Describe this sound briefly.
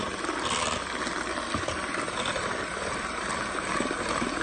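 Electric hand mixer running at high speed, its beaters whirring through thick cake batter in a bowl.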